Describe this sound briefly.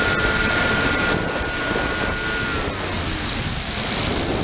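Onboard sound of an FPV model aircraft.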